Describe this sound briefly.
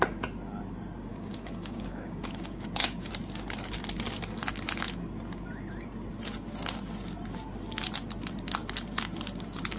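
Unboxing: fan-kit packaging being handled and unwrapped, with plastic and paper crinkling and tearing in a run of sharp rustles and clicks.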